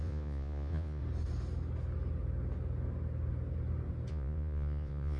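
Hunter Lantern Bay 54-inch ceiling fan running steadily, a low pulsing hum from the motor and turning blades with a faint steady tone above it. A faint tick comes once or twice.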